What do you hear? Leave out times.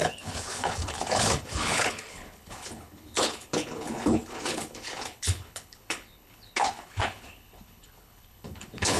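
Wallpapered drywall being pried and torn off wooden wall studs by hand and with a hammer: a run of irregular cracks, snaps and crumbling, with knocks.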